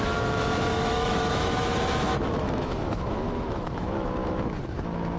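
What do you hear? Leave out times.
Yamaha R1M's crossplane inline-four engine, loud, heard from on board at track speed.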